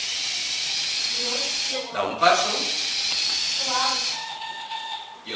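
A Bee-Bot floor robot's small gear motors whirring as it drives across the floor, in two runs of about two seconds each with a brief stop between them. Children's voices are heard during and after the stop.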